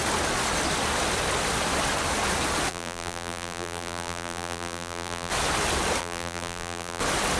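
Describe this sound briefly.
Mountain stream rushing steadily down small rock cascades and waterfalls.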